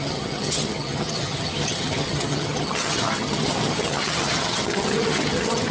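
Footsteps and the rustle of leaves and stems as people push through dense undergrowth, with a few sharp twig snaps. A short low call, rising slightly, near the end.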